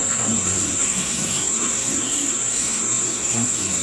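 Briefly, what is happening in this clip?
Tropical rainforest insect chorus.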